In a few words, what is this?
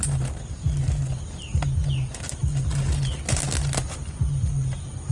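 plastic bag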